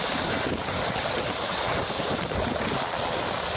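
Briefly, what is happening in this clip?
Loud, steady helicopter rotor and engine noise mixed with heavy wind buffeting on the microphone, as from rotor downwash over open ground.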